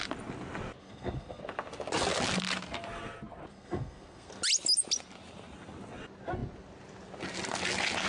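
A car tyre rolls over small objects on asphalt. About one and a half seconds in there is a crunching burst. Around four and a half seconds in, rubber ducks give a cluster of sharp high squeaks as they are squashed. Near the end, a row of cardboard matchboxes is crushed with a longer crunch.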